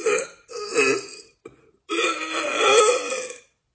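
A man imitating retching with his voice: three gagging heaves, two short ones and then a longer one, acting out dry heaving on an empty stomach.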